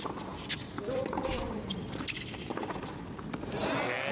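Tennis rally: sharp hits of racket on ball and ball bounces on the hard court, a second or so apart. Near the end, crowd cheering swells loudly and then cuts off suddenly.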